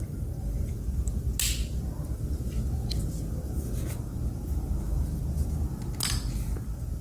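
Plastic toy wristwatch being handled: two sharp clicks, about a second in and again near the end, the first as its flip-up lid snaps shut, with a few faint ticks over a steady low rumble.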